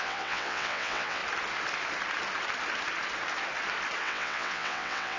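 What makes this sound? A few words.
applause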